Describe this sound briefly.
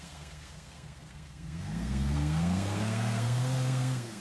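Jeep Wrangler's engine revving hard in about five separate bursts, each rising and falling in pitch, with a hiss of spraying mud and water as the tyres spin in a deep mud pit.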